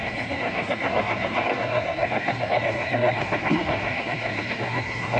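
HO-scale model of a Norfolk and Western Y6B steam locomotive and its freight train running: steady rhythmic chuffing from the locomotive's sound unit, mixed with the cars rolling on the track.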